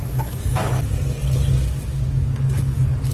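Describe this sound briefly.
Tap water running and splashing in a stainless steel sink as squid are rinsed by hand, over a steady low hum.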